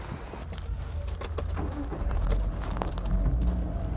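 Low engine and road rumble of a JAC M4 van heard from inside the cabin as it pulls away, growing louder about two seconds in, with scattered light clicks and knocks.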